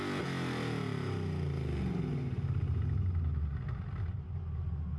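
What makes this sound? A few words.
car exhaust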